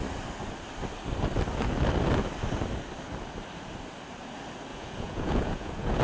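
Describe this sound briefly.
Storm wind buffeting the microphone over the wash and crash of heavy surf breaking against a sea wall.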